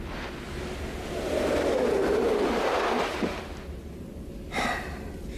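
A person's long, breathy gasp that swells and fades over about two seconds, followed by a short breath.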